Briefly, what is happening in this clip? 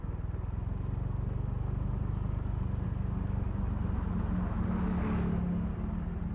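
A motor vehicle's engine running steadily on the road, with a low, pulsing hum.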